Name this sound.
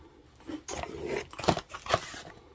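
chewing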